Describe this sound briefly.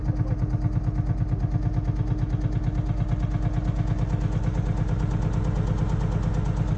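Lanz tractor's single-cylinder two-stroke hot-bulb engine idling, with a rapid, even pulse of strokes and a steady underlying hum.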